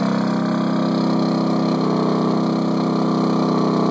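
Champion 2000-watt inverter generator engine running steadily, goosed up to a higher speed in economy mode under the load of a WFCO converter charging deep-cycle batteries.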